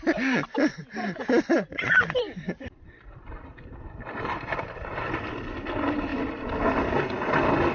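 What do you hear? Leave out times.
Hard plastic wheels of a child's ride-on toy car rolling over rough concrete.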